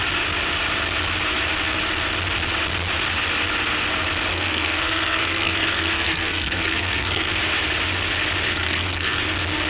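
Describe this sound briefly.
Sportbike engine running hard at high revs, heard from the bike itself over heavy wind rush. Its pitch holds high, climbing and sagging slowly, with a couple of sudden brief dips.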